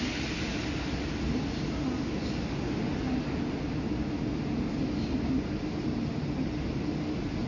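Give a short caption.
Interior running noise of a Korail Seoul Line 3 electric subway train, set 395, at a steady speed: a constant rumble of wheels on rails with a steady low hum.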